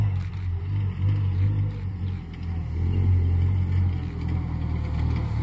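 Vintage car engine running with a deep, steady drone, growing louder near the end as the car approaches.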